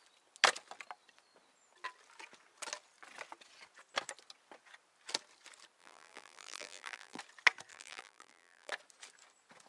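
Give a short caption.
Wood being worked by hand: irregular sharp knocks and snaps.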